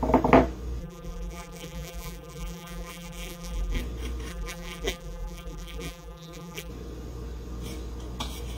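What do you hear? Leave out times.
Small paintbrush scratching along the edges of a wooden pumpkin cutout in quick, faint repeated strokes.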